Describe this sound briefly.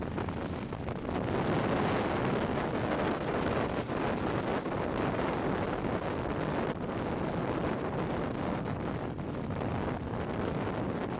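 Motorcycle riding at speed, wind rushing over the microphone with engine and road noise beneath.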